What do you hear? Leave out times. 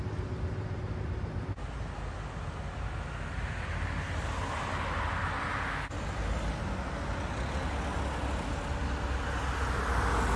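Heavy diesel engines running with a steady low rumble. The sound is cut between clips.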